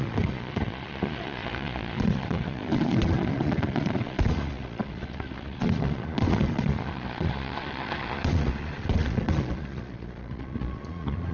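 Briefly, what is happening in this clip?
Fireworks display: a dense, almost unbroken run of aerial shells bursting, booming and crackling one on top of another.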